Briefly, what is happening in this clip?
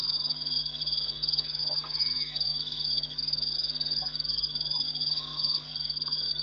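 Night chorus of insects, a steady high pulsing trill without a break.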